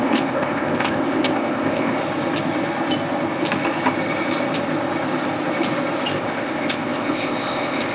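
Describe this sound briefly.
Scattered light metallic clicks of brass and steel gear blanks being handled and slid onto a mandrel in a lathe chuck, over a steady machine hum.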